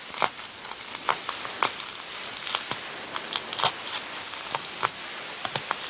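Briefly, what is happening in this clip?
Sharp pops and plastic crinkling come at irregular intervals as green-filled bubble wrap, used as mock pimples, is pressed and popped with a metal tool and a plastic syringe tip.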